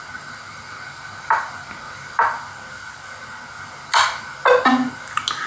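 Chess app move sounds on a phone: two short clicks about a second apart as pieces are moved. Then a louder, ringing click for the checkmating move, followed by the game-over sound and a few light ticks.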